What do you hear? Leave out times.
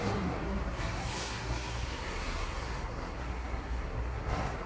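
Steady low hum and rumble around a parked electric railcar standing with its equipment running, mixed with road traffic.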